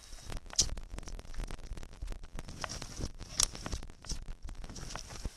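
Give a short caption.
Rumbling, crackling handling noise on a handheld camera's microphone, with footsteps on a gravel path, carried at a brisk walk.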